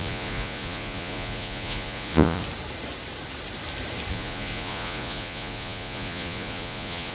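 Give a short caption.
Heavy rain pouring steadily onto wet pavement.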